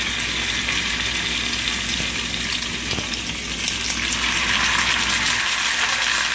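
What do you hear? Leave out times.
Surfperch fillets sizzling as they fry in hot olive oil in a nonstick pan.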